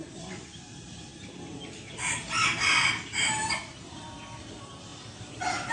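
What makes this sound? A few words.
rooster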